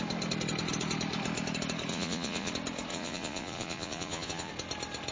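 STIHL backpack mist blower's two-stroke engine running steadily with its blower fan, with a fast, even pulsing, as it blows spray mist.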